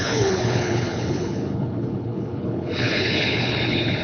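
A woman's deep, deliberate breathing during a breathing exercise: a long airy breath of nearly two seconds, then a pause, then a second breath about three seconds in.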